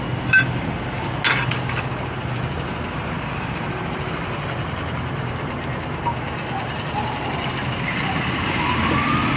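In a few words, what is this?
glass jar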